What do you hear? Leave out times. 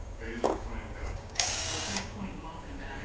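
Cordless ratchet spinning the connecting-rod cap nuts off an engine block after they have been broken loose half a turn by hand, in five short whirring runs.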